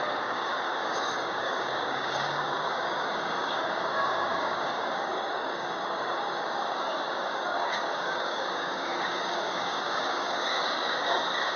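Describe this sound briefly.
Steady outdoor city ambience: an even hiss of distant street traffic.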